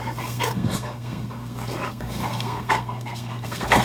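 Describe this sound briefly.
A dog panting close up, breathing in and out steadily.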